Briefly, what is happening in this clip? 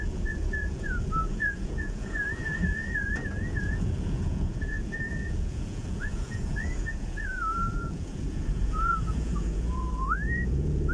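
A person whistling a tune, one clear pitch sliding between notes in short phrases, inside a moving car.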